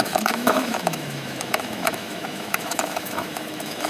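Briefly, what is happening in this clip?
Scattered small clicks, clinks and taps of aluminium servo brackets, screws and a screwdriver being handled and fitted together, with a few louder knocks.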